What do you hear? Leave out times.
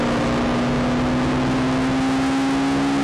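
Honda race car's engine heard from inside its cabin under hard acceleration.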